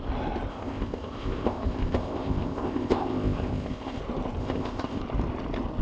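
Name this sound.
wind noise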